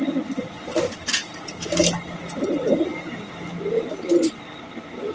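Racing pigeons cooing, a series of low coos repeated five or six times, with a couple of brief sharp rustles or clicks about a half and one and a half seconds in.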